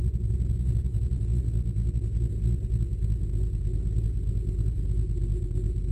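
Engine and road rumble of a 1978 Dodge Challenger race car, heard from inside its cabin: a steady, loud low drone with no revving, as the car is driven along at an even pace.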